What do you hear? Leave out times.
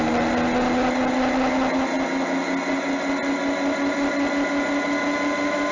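Yamaha MT-09's three-cylinder engine running under way, its pitch gliding slowly with the throttle.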